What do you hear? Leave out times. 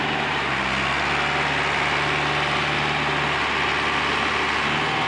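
Ford 5000 Super tractor's engine running under load as it pulls a trailer.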